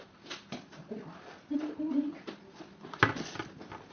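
Light handling noises from a cardboard product box, with scattered faint clicks and one sharper knock and rustle about three seconds in.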